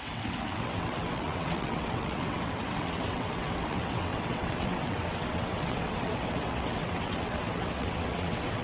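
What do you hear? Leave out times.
Steady rain falling on corrugated metal roofs, an even hiss throughout.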